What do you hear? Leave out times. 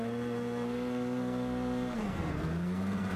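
Yamaha snowmobile engine running under throttle while riding.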